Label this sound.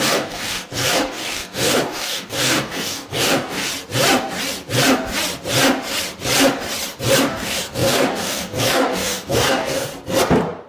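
handsaw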